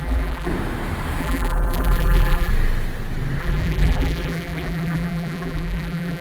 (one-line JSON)
{"title": "Qingtian St., Da’an Dist. - Alley", "date": "2012-09-03 14:27:00", "description": "At the entrance to university classrooms, Traffic Sound, Alley\nBinaural recordings, Sony PCM D50", "latitude": "25.03", "longitude": "121.53", "altitude": "16", "timezone": "Asia/Taipei"}